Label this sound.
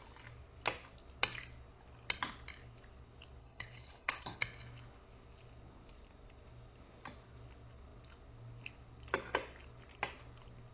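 cutlery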